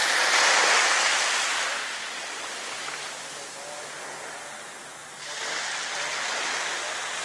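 Small sea waves washing up onto a pebble beach and drawing back. One swell comes in about half a second in and fades, and the next starts to rise about five seconds in.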